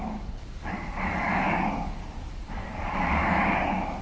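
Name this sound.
breathing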